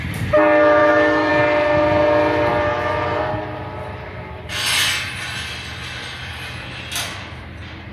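A train horn sounds one long, steady chord of about three seconds, starting suddenly about half a second in, over the low rumble of a passenger train rolling away. Two short bursts of hiss follow later.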